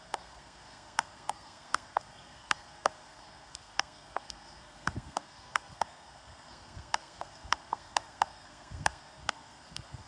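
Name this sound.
push button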